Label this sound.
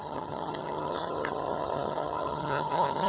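RC boat motor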